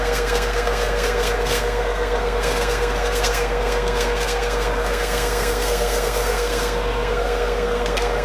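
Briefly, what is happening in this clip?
Steady electrical hum with a constant mid-pitched tone, with a few faint light clicks and taps from small parts being handled.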